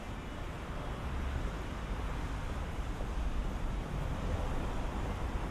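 Steady city street noise with a low traffic rumble, growing a little louder past the middle.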